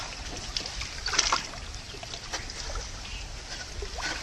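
Small splashes and drips of water as hands and a bundle of bamboo sticks are worked through shallow, weedy water: a few separate splashes over a low steady rumble.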